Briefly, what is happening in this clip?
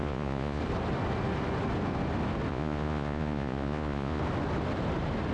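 Harley-Davidson motorcycle riding along at a steady pace: engine running under a steady rush of wind and road noise.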